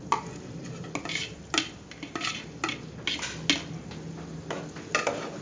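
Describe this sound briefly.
Spatula scraping diced ham out of a bowl and stirring it into a saucepan of hot coconut milk: irregular short scrapes and light knocks against the bowl and pot.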